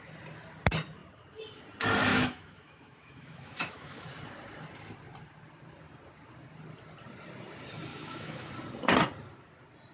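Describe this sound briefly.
Sheet-metal cutting guide and its hook being handled against a handheld tile cutter's base: scattered metal clinks, scrapes and knocks.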